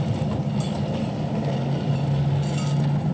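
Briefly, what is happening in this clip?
Electric tram running on rails.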